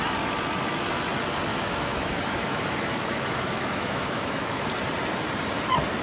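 Shallow mountain stream rushing steadily over stones, with a brief sharp click about five and a half seconds in.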